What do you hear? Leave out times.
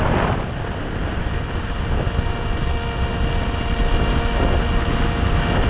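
Wind rushing over the microphone of a small camera riding on a HawkSky RC model plane in flight, with the faint steady whine of its electric motor and propeller underneath.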